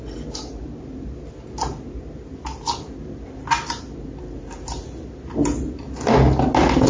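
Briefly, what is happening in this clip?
Hands pressing, poking and squeezing a bowl of glittery blue bead-filled slime, making squishing and crackling sounds.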